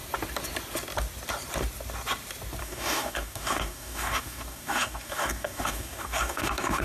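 Screwdriver turning a screw out of the plastic case of a Hakko FX-951 soldering station: faint scattered clicks and scraping, growing busier near the end.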